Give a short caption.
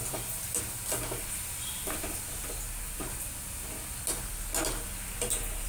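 Fryums deep-frying in hot oil in a small wok: a steady run of light crackles and ticks.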